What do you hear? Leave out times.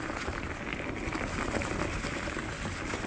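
Diggler DSK dog scooter rolling over a dirt trail covered in dry leaves: a steady crackle and rustle of leaves under the tyres, with many small clicks and rattles.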